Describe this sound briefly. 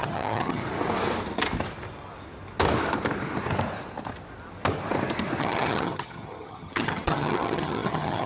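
Skateboard rolling back and forth on a mini ramp, wheels rumbling on the ramp surface in swells, with many sharp clacks as the trucks hit and grind along the metal coping in 50-50 grinds.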